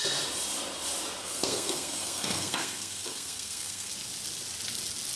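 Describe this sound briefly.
Fried rice sizzling in a wok over a gas burner as it is stir-fried, a metal spatula scraping and clanking against the wok again and again.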